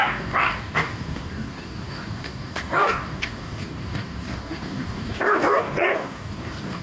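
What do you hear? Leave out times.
A dog barking in short bursts.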